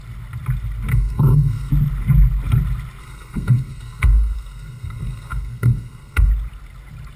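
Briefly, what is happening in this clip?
Wind rumbling in gusts on the microphone of a J/24 sailboat under sail, with the hull moving through choppy water and sharp knocks now and then.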